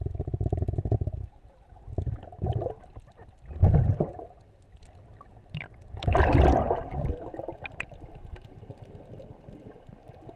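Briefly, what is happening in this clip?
Muffled water sound heard through an underwater camera housing: gurgling and sloshing that come and go in uneven surges, with scattered sharp clicks.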